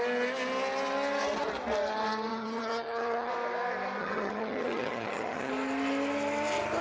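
Lamborghini supercar accelerating hard. The engine pitch climbs steadily in each gear and drops at each upshift, about every two seconds.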